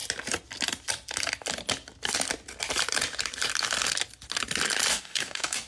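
A wrapper being peeled and torn off a Mini Brands plastic capsule ball: a dense run of crinkling and tearing crackles, pausing briefly about one and a half seconds in and again past the middle.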